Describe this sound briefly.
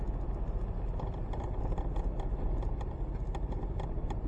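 Honda PCX125 scooter riding along, its single-cylinder engine, road noise and wind on the mounted camera's microphone making a steady low rumble, with scattered small clicks and rattles.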